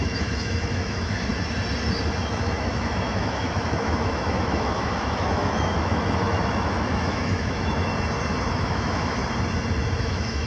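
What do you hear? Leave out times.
Stainless-steel passenger carriages rolling steadily past.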